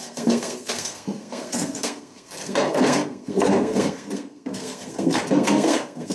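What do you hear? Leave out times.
Irregular bursts of scraping, rattling and rustling as the stripped sheet-metal casing and foam insulation of an electric water heater are handled and worked on.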